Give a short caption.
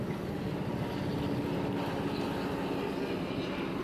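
A small engine drones steadily, with faint voices in the background.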